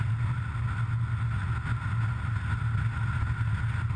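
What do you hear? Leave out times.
Steady noise of a vehicle driving at full speed on an open road: a constant low engine and road drone.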